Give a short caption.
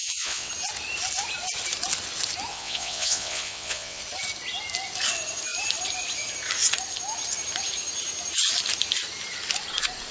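Tropical rainforest ambience.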